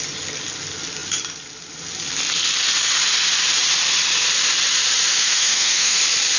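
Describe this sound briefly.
Crushed boiled potatoes and red onion sizzling in hot oil in a frying pan.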